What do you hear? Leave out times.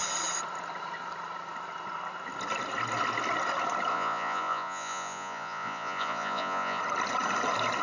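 Scuba diver breathing through a regulator underwater.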